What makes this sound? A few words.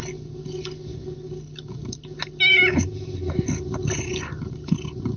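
cat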